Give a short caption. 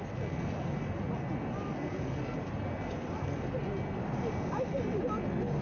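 Airbus A340-600's four Rolls-Royce Trent 500 turbofans passing overhead in a flypast.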